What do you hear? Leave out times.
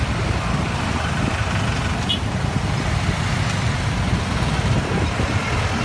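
Road traffic heard from a moving motorcycle: a steady low rumble of engines and road noise as trucks and other vehicles pass close by.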